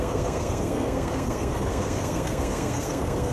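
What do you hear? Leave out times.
Triple Crown RoadRailer trailers rolling past on their rail bogies: a steady, loud rumble of steel wheels on rail with a rhythmic clatter over the rail joints.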